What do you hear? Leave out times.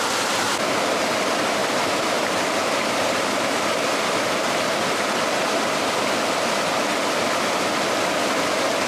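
Waterfall rushing steadily, an even wash of water noise with no other sound over it.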